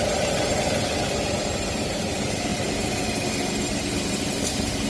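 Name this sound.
seaming machine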